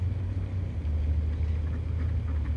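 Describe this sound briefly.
Wind buffeting the microphone, a fluctuating low rumble.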